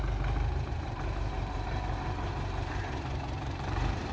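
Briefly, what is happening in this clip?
Farm tractor's diesel engine running steadily under load, with its level rising and falling now and then, as it drags a rear blade through loose earth.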